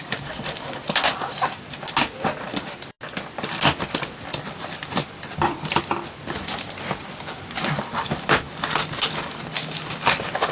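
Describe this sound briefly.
Taped cardboard shipping box being cut and torn open by hand: irregular crackling, crinkling and tearing snaps as the tape and flaps give way.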